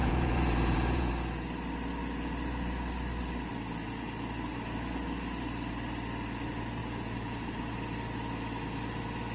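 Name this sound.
excavator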